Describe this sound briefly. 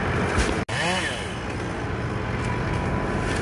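Chainsaw running high in a tree, revved up and back down in repeated bursts as it cuts.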